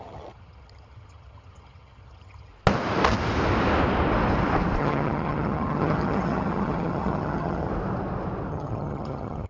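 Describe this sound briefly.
Shaped demolition charges going off on a steel truss bridge.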